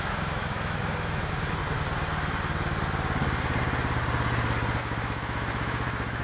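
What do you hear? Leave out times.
Portable band sawmill running as its saw head cuts along a log, a steady machine drone.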